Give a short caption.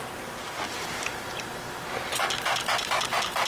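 Scrubbing back and forth by hand on a regular-painted surface with Goof Off No. 2 solvent, trying to lift black Sharpie marker.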